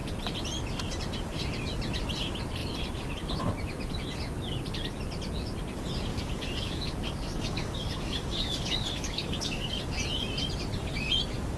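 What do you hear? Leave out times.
A mixed group of small finches, European goldfinches among them, chirping and twittering continuously in many short, overlapping calls over a steady low background noise.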